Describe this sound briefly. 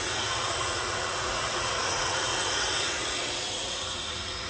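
A passing vehicle.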